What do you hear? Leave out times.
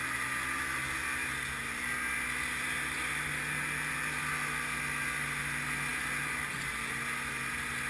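Snowmobile engine running steadily at cruising speed, with a steady whine above it.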